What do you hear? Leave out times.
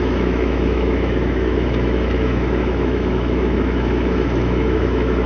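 Steady low drone of a passing container ship's engine, heard across the harbour water.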